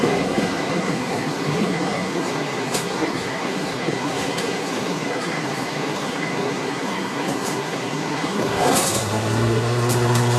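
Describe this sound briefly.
Straw shredding machine running, its motor humming steadily under a rush of straw being torn up in the hopper.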